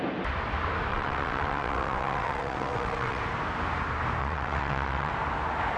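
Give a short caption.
Airbus A340-600's four Rolls-Royce Trent 500 jet engines at takeoff power as it lifts off.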